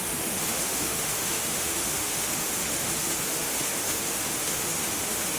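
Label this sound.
rain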